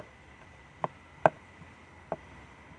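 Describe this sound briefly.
Small plastic makeup containers being picked up and set down: about eight sharp clicks and knocks.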